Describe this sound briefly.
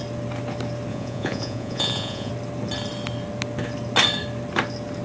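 A cat biting and pawing at a cardboard 12-pack box of beer cans: half a dozen short scrapes and clinks as the cardboard is worked and the cans inside knock together, over a steady faint electrical hum.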